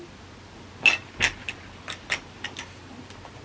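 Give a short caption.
Light, irregular clicks and taps of small objects being handled.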